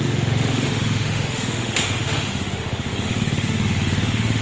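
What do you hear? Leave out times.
Motorcycle engine running with a low, steady note.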